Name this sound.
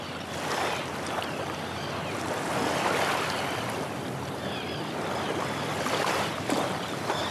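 ocean waves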